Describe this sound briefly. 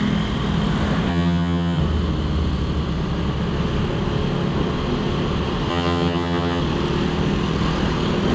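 Motorcycle engine running steadily at cruising speed, with continuous wind and road noise from riding.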